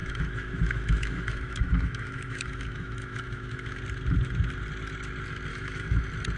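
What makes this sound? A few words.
snowmobile engine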